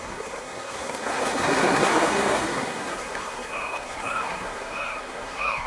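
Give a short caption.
Sea waves washing in.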